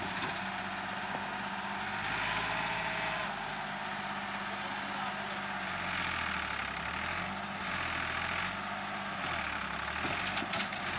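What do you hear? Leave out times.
Massey Ferguson 260 Turbo tractor's diesel engine straining with its rear wheels dug into sand under a loaded trolley.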